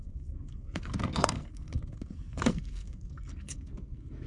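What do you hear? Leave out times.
Handling noises in a small wooden outrigger boat as a fisherman deals with a fish on his hand line: a handful of scattered rustles, knocks and scrapes.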